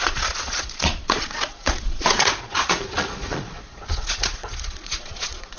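Cardboard trading-card hobby box handled and emptied, with its foil card packs sliding out and being gathered into a stack: irregular clicks, taps and crinkles, with a few louder knocks in the first half.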